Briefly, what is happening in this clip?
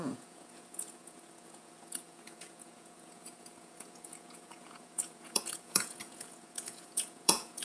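Close-up eating sounds: a metal fork clinking and scraping in a plastic food container, with chewing and mouth smacks.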